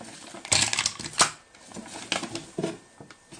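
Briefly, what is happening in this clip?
Rummaging through a goodie bag to pull out its contents: irregular rustling and crinkling of bags and packaging, with a few sharp clatters.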